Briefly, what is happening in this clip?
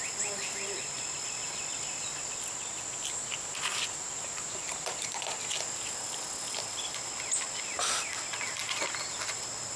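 Young raccoon chewing dry cat food, irregular crunches and clicks of kibble, over a steady high-pitched insect drone.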